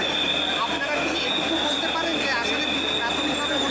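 A man speaking among a crowd of voices close to the microphone, over a steady high-pitched whine.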